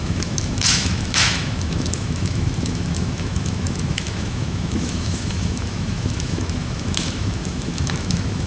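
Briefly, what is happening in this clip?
Wood logs burning in an open fireplace: a steady low rustle of flames under scattered crackles.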